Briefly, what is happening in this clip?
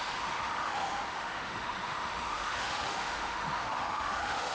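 Road traffic.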